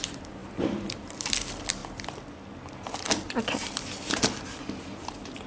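Clear plastic protective wrap on a handbag's leather strap crinkling and crackling as hands handle it, in a run of short, crisp rustles.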